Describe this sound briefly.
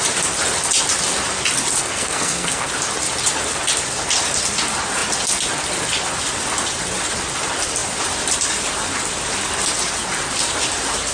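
Steady rain falling, with many small drop impacts ticking on a surface over a continuous hiss.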